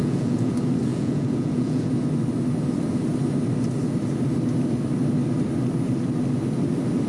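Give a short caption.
Steady roar of an airliner cabin in flight, jet engine and airflow noise heard from inside near the wing, with a low even hum and a few faint clicks.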